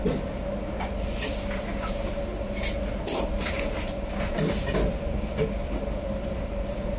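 Serrated knife carving a roast Peking duck on a cutting board, with a few sharp clicks and knocks in the second half, over a steady background hum.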